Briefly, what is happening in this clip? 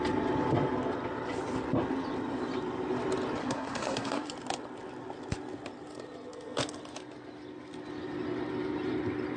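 Screw-cone log splitter, its electric motor humming steadily while the spinning threaded cone bores into pine blocks and splits them.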